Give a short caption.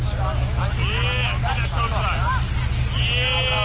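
Steady low hum of an idling car engine heard from inside the cabin. Over it come high-pitched voices calling out from a ski slope.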